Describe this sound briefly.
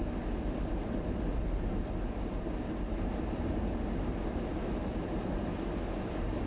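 Steady low rumble of a vehicle driving on a snow-covered highway: road and engine noise mixed with a rushing hiss.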